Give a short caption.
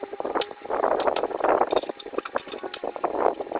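Aluminium engine crankcase and a steel bearing driver clinking and knocking against the steel bed of a hydraulic press as they are shifted into place.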